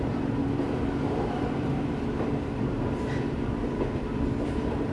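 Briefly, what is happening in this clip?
Inside a Jomo Electric Railway 700 series (ex-Keio 3000 series) resistance-controlled electric car, running between stations: a steady drone of motors, gears and wheels with a hum of several steady tones.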